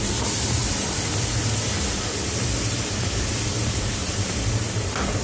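Steady sizzle of mushrooms frying in a frying pan, with a sharp knock about five seconds in.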